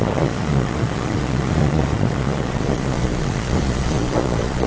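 Gusty wind buffeting the microphone, a steady low rumble, mixed with the drone of a twin-engine jet airliner on approach; the low hum grows stronger about halfway through.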